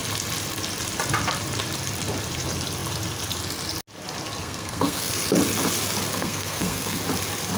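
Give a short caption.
Sliced onions sizzling and frying in about half a cup of hot oil in a pressure cooker.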